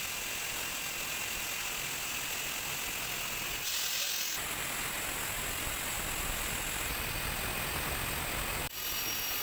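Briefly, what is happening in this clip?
Angle grinder with a cut-off disc cutting through a galvanized steel pipe.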